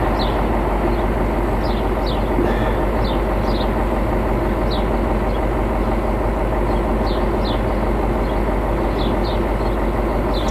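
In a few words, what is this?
bird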